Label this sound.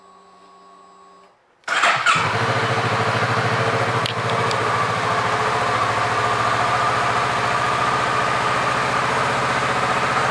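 motorcycle engine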